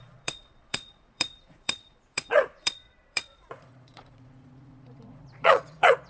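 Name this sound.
dog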